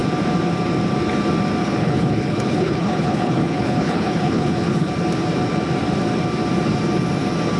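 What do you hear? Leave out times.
Steady roar of a Boeing 777-300ER's GE90-115B engines and airflow, heard from inside the cabin while the jet climbs through cloud, with several steady whining tones above the roar.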